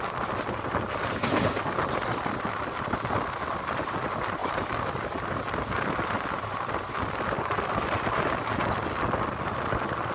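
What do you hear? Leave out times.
Steady running noise of an Indian Railways express passenger coach, its wheels rolling over the rails, heard from the open coach doorway.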